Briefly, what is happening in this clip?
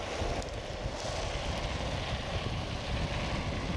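Steady wind noise buffeting the microphone of a speed trike coasting fast downhill, with the rumble of its wheels rolling on asphalt.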